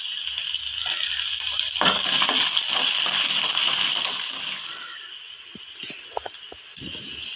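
Green chillies, cashews, ginger and chana and urad dal sizzling in hot sesame oil in an aluminium kadai, stirred with a wooden spatula, with a few light knocks of the spatula against the pan in the second half.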